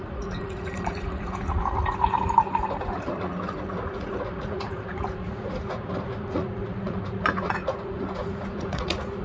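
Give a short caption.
Water poured into the base of a stovetop moka pot.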